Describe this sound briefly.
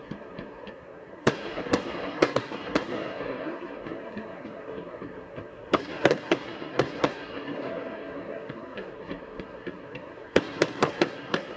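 Aerial fireworks bursting overhead.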